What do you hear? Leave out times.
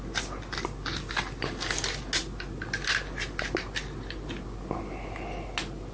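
Irregular light clicks and taps of a Mollar belt sander attachment's plastic housing and metal clamp being handled and fitted onto an angle grinder.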